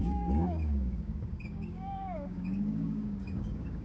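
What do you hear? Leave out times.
Off-road jeep engine running at low revs on a bumpy dirt track, with scattered knocks and rattles from the jolting.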